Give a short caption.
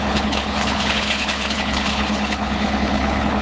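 Heavy diesel machinery on railway ballast: a Caterpillar crawler dozer working a heap of ballast stone with its blade, with a steady noisy rush.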